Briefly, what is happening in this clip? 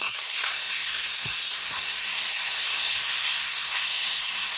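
Mustard greens sizzling in a hot, oiled nonstick wok while a metal ladle stirs and tosses them. The ladle knocks and scrapes against the pan now and then, making several sharp clicks over the steady sizzle.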